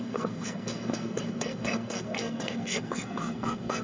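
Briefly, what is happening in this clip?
Typing on a tablet's on-screen keyboard.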